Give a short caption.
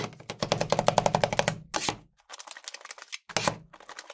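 Metal spatulas rapidly chopping and scraping on a frozen steel ice cream plate, chopping Takis tortilla chips into the ice cream mixture. The strikes come in quick runs with brief pauses between them.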